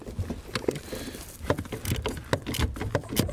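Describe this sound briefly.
Hand ratchet clicking in short, uneven strokes, with light metal knocks, as a tight self-locking 10 mm nut is worked loose.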